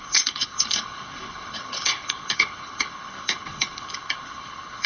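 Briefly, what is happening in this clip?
Steel pliers and stiff wire clicking and clinking while the wire is bent into loops by hand, in irregular sharp metallic ticks.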